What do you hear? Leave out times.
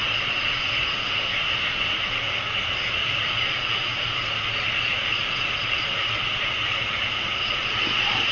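Night chorus of crickets and other insects: a steady, faint, high-pitched drone with a fast pulsing trill above it.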